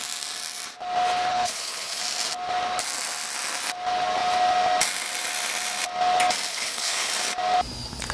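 MIG welder laying short welds on mild steel angle iron, run right over the mill scale: a crackling, frying hiss in about five runs, each one or two seconds long, broken by brief pauses as the arc stops and restarts, with a steady tone in some stretches.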